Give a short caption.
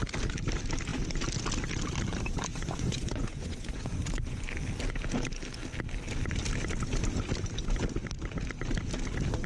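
Mountain bike descending a rough singletrack: the tyres crunch over dirt and stones and the bike rattles and knocks over the bumps, under steady wind noise on the microphone.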